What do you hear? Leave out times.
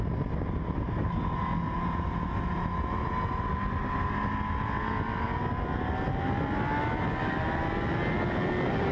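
Yamaha R1 sport bike's inline-four engine heard from on board under hard acceleration. Its pitch climbs and drops back at each gear change, several times over.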